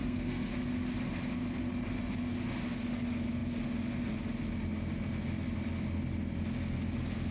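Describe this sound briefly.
Inside a vehicle driving through heavy rain: a steady engine drone over an even hiss of rain on the windscreen and tyres on the wet road.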